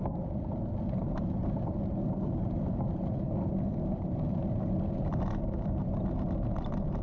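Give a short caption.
Steady rolling rumble of a gravel bike's tyres on a gravel trail, with wind noise on the microphone and a few faint ticks scattered through.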